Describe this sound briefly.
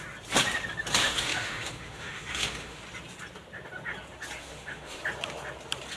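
Wild songbirds calling in a bamboo thicket.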